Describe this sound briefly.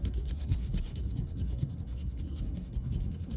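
A coin scraping the coating off a scratch-off lottery ticket in rapid, repeated back-and-forth strokes.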